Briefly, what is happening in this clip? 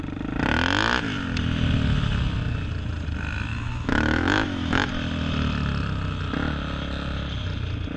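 Dirt bike engine running close to the microphone, revving up and down again and again as the bike rides around. Several short surges of wind-like noise break over it.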